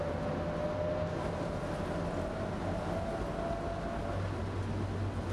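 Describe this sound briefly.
Bombardier Innovia APM 100 rubber-tyred people mover running along its guideway, heard from inside the car.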